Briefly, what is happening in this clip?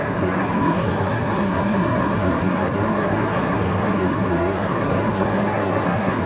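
DART light rail train running between stations, heard from inside the car: a steady rumble of steel wheels on the rails with a constant hum.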